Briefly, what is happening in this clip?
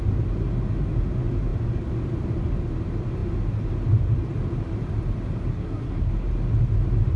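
A car driving, its road and engine noise a steady low rumble.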